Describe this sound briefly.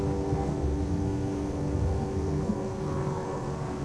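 Avid light aircraft's engine and propeller droning steadily as the plane flies a short-field approach over the trees.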